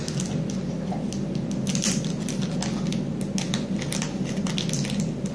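A small clear plastic bag of model screws crinkling and rustling as fingers handle it, with scattered light clicks of small parts and one sharper click about one and a half seconds in.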